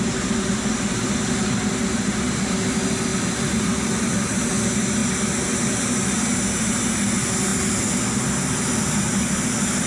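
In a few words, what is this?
aircraft engine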